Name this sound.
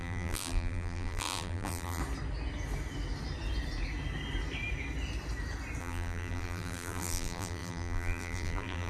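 birds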